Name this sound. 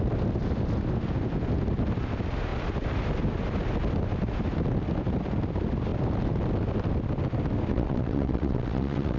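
wind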